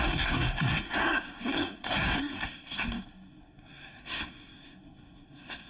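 Kung fu film fight sound: a fast flurry of punch and kick impact effects mixed with the fighters' grunts and shouts, lasting about three and a half seconds. It stops abruptly, leaving only a couple of faint ticks.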